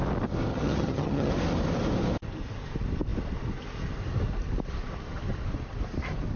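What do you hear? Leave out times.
A boat's engine running at low speed with a steady low hum.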